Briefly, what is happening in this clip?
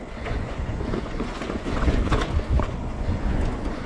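Mountain bike rolling fast down rocky dirt singletrack: knobby tyres crunching over dirt and rocks, with the bike rattling and clattering over bumps. Wind rumbles on the microphone.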